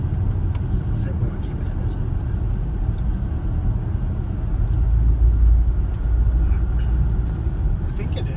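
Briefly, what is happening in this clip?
Steady low rumble of a car driving, heard from inside the cabin: tyre and engine noise on a winding road.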